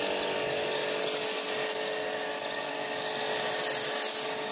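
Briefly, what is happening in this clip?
Kärcher 140-bar electric pressure washer running steadily with a pump hum while its snow foam lance sprays onto the car, a hissing spray that swells and fades.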